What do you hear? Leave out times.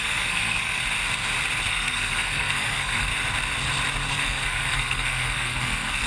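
Wind rushing over the on-board camera of a Suzuki SV1000 sportbike at speed, with its V-twin engine note underneath rising and falling through the curves.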